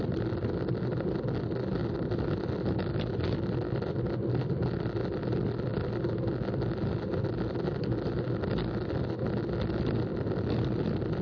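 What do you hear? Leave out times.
Steady wind buffeting and road rumble picked up by an action camera on a road bike riding at race speed in a bunch, with scattered small clicks and knocks from the bike over the road.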